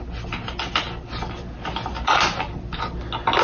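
Light, rapid metallic clicking of a 13 mm wrench working loose the nut inside the base of a shotgun's butt stock, with a sharper click about two seconds in and a short clatter of handling near the end.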